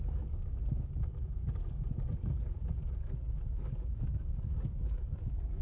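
A Lada Samara (VAZ-2108) 1500S heard from inside the cabin as it crawls up a rough gravel track: a steady low rumble of engine and tyres. Small knocks and rattles are scattered through it, from the body and suspension jolting over stones.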